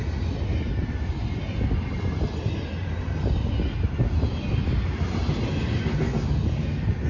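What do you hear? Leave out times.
Florida East Coast Railway freight train's double-stack intermodal well cars rolling past close by: a steady, loud rumble and clatter of steel wheels on the rails.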